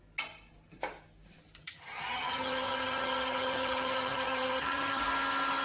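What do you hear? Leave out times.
Electric heat gun running: a steady rush of air with a fan whine, blowing hot air onto a glued wooden joint to soften the adhesive.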